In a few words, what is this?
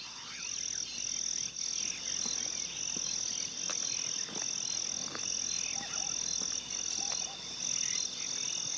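animal chorus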